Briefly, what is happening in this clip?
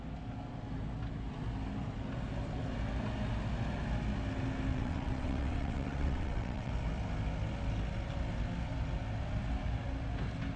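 Skid steer loader's diesel engine running steadily while the machine works in a dirt pit.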